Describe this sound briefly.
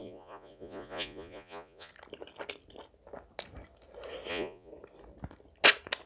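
Close-miked mouth sounds of a man eating a meal of butter chicken, butter naan and salad: chewing with many small wet clicks and crunches.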